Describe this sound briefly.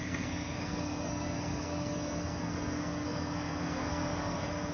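Steady drone of an ATR 72-600 turboprop on the apron.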